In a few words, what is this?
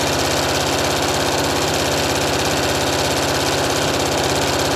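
sewing machine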